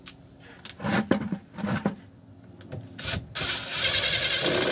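Rubbing and scraping as the rubber fuel filler hose is worked and twisted off the filler neck under the car: a few short scrapes, then a louder rubbing lasting over a second near the end that stops suddenly.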